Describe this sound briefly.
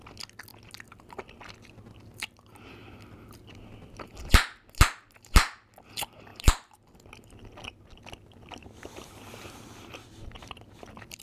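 Close-up mouth sounds of bubble gum being chewed, soft and wet, broken by runs of loud, sharp gum pops.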